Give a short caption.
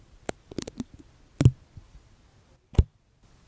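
Stickers being pressed onto and peeled off a microphone right at the mic: sticky crackles, scratches and sharp clicks, with low thumps of hands handling the mic.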